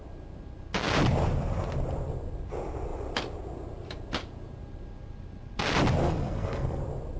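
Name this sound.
revolver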